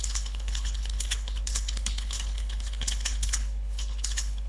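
Typing on a computer keyboard: a run of irregular, quick key clicks over a steady low hum.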